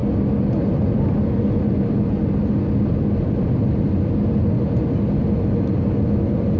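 Steady jet engine and airflow noise inside an Airbus A320 cabin during the landing approach, with a constant low drone under the rush of air.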